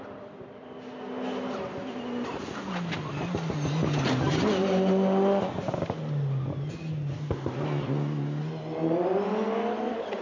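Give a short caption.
Turbocharged 4G63 four-cylinder of a tuned Mitsubishi Lancer Evo at full attack uphill.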